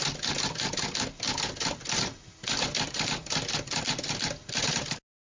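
Typewriter keys clacking in rapid succession, with a short pause about halfway through, then stopping suddenly a little after five seconds.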